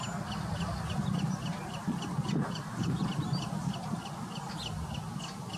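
Salt marsh ambience: a high tick repeated evenly, about two to three times a second, throughout, with harsh caw-like bird calls, the loudest about two seconds in, over a steady low rumble.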